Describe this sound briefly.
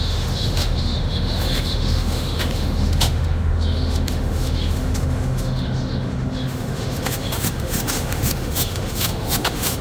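Outdoor street ambience.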